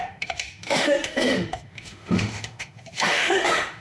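A few light taps on a glass jar, then a person coughing several times in harsh bursts.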